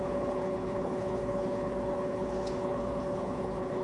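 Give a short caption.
A large wire car ferry's machinery running with a steady hum of several constant tones over a low rumble.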